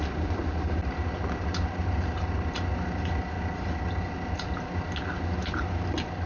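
Close-up eating sounds: wet chewing and mouth clicks, with small scattered clicks as fingers pick food off a stainless-steel tray. A steady hum runs underneath, and the loudest clicks come about five and a half seconds in.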